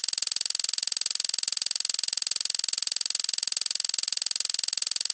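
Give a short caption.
A steady, loud hiss with high whining tones that does not change.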